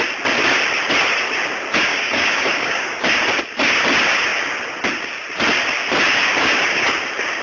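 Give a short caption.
Fireworks display.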